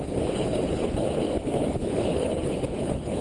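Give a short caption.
Motorcycle taxi (boda boda) under way, its engine running steadily beneath heavy wind buffeting on the microphone.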